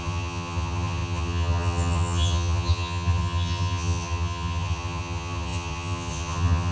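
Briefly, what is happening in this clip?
Outdoor ambience: birds chirping now and then over a steady background hiss.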